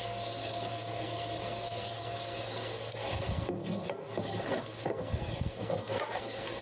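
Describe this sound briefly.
Batter-coated potato patties deep-frying in hot oil in a frying pan, a steady sizzle.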